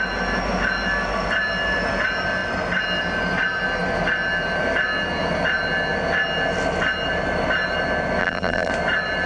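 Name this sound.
locomotive bell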